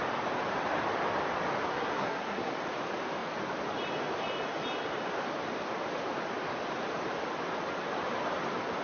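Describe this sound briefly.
Car horns sounding at a blind, narrow corner as warning.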